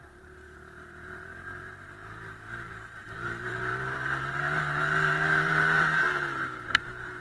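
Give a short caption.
Small dirt bike engine being ridden, revving up and down with the throttle and running harder in the last part.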